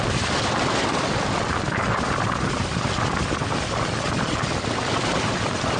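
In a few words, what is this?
wind and sea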